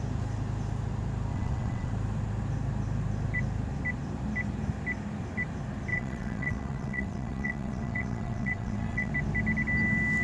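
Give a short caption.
Maruti Suzuki Baleno moving slowly with its engine running low while the rear parking sensor beeps.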